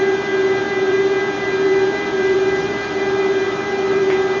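A steady, unbroken hum on one held tone.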